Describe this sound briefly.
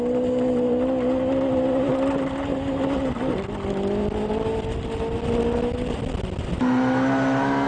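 Turbocharged engine of a Ford Fiesta hill-climb car, heard onboard under hard acceleration.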